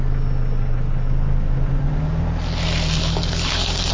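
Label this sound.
foil crushing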